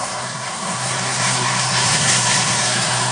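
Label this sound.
brush cutter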